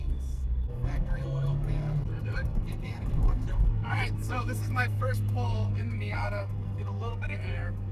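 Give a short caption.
Turbocharged 1.8-litre inline-four of a 1995 Mazda Miata heard from inside the cabin on the road.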